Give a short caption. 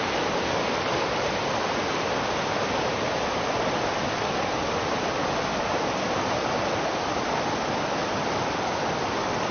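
River rapids rushing over boulders: a loud, steady rush of whitewater.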